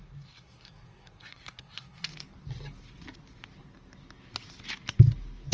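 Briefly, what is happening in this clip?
A trading-card pack's wrapper being torn open and crinkled by hand: a few light taps and clicks first.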